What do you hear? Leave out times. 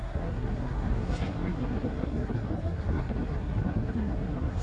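Wind buffeting the microphone of a camera on a road bike speeding downhill: a steady, loud low rumble.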